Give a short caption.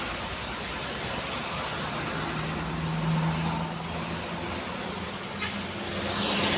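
Busy city street traffic: motor scooters, cars and trucks passing one after another.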